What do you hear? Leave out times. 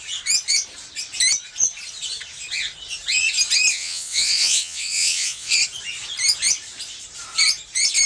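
Peach-faced lovebirds chirping: quick, high, shrill chirps in runs that come and go, with short pauses between.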